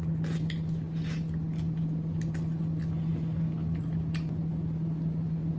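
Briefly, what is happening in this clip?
Close-up eating of a sauce-covered seafood boil: wet smacking, sucking and squishing of crab and shrimp meat, as scattered short clicks and crackles. A loud steady low hum runs underneath throughout.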